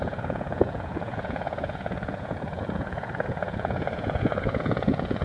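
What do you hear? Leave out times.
Helicopter in flight.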